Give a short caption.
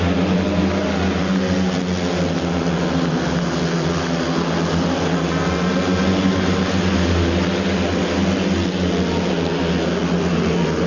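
Four speedway motorcycles racing, their 500cc single-cylinder methanol engines running hard in a dense, continuous drone.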